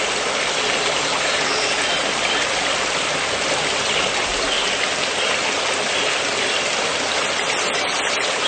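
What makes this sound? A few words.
stream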